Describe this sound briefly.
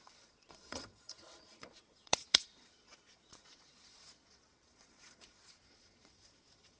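Wood and tools being handled on a sawhorse bench.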